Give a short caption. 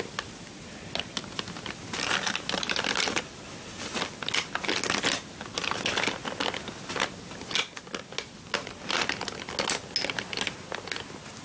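Hands rummaging through a zippered cosmetic bag full of makeup: the bag's material crinkles and the makeup items and brushes click and knock against each other in irregular bursts, with a couple of short pauses.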